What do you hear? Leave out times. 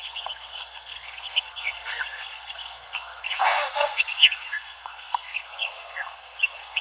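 Many wild birds chirping and calling, short and sliding calls overlapping all through, over a steady outdoor hiss.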